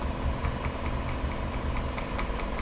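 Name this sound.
computer mouse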